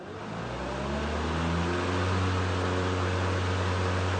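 Hart 40V 20-inch brushless battery lawn mower's motor and blade starting up: the pitch rises over the first second or so as it spins up, then it runs at a steady speed.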